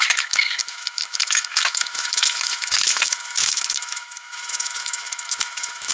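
Clear plastic LEGO parts bags crinkling and rustling as they are handled, with irregular small clicks and rattles of loose plastic bricks, loudest about three seconds in. A faint steady hum runs underneath.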